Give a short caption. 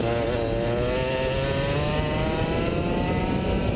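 Rotax Max 125 cc two-stroke kart engine under racing load, its revs climbing and dropping again and again as the kart accelerates out of each corner and lifts for the next, heard close up from onboard.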